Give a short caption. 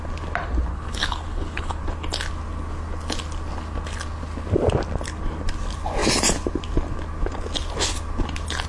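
Close-miked eating of a cream cake with cookie crumbs: soft, wet bites and chewing with many small clicks and the odd crunch, over a steady low hum.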